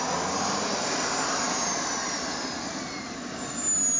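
Engines of a radio-controlled A-10 Warthog model jet running: a high whine that climbs in pitch and then falls away again, over a steady rushing hiss.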